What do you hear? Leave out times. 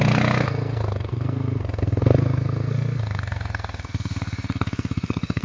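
Quad bike (ATV) engines running close by.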